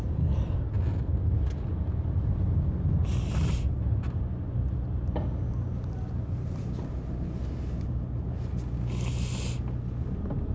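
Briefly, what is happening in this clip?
Road noise inside a moving car: a steady low rumble of engine and tyres.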